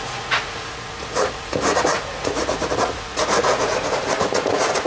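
Soft pastel stick stroking across paper, faint irregular scratchy strokes that start about a second in, as colour is blocked in over a sketch.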